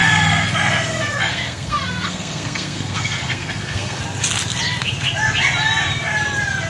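A rooster crowing twice, once at the start and again near the end, over a steady low hum, with a sharp click about four seconds in.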